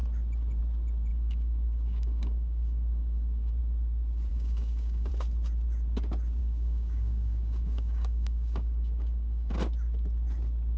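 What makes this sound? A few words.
rumble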